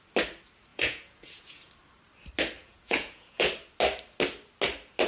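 A run of short, sharp clicks, about two a second, stopping for a second or so in the middle before going on.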